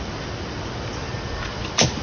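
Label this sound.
pruners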